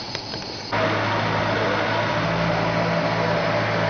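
A steady mechanical hum with a noisy hiss over it, starting abruptly about a second in.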